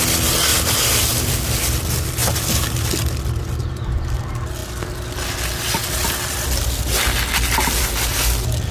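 Thin plastic food gloves crinkling and rustling as hands squeeze and pat soft pounded banana mash into patties, over a steady low background rumble.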